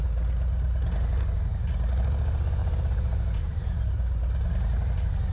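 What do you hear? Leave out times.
Harley-Davidson Street Glide Special's Milwaukee-Eight V-twin engine running, a loud, steady, deep rumble.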